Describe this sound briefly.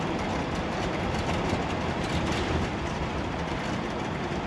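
Scania L94UB bus engine and road noise heard from inside the cabin of the moving Wright Solar bus: a steady rumble with faint engine tones that rise in and fade out as it drives.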